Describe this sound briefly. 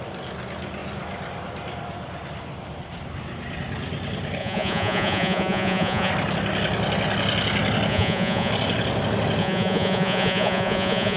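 Clyde/EMD G6B diesel-electric locomotive Y133 approaching and passing with a passenger train.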